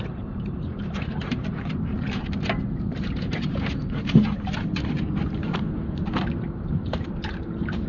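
Small waves slapping and lapping against the hull of a small fishing boat drifting in the wind, with irregular sharp splashes and a single loud knock about four seconds in.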